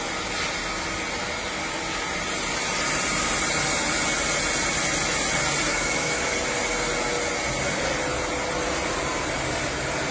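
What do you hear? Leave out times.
CNC lathe running, its spindle turning the chucked workpiece with a steady whir and a high whine.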